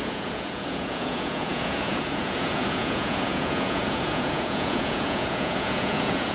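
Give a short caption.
Aircraft jet turbines running steadily: a constant high-pitched whine over an even rushing noise.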